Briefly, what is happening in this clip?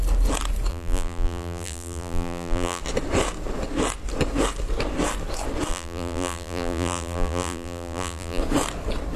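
Close-miked chewing and crunching of a mouthful of dry black seeds: a dense, loud stream of sharp crackles and crunches, with a spoon scraping through the seed pile.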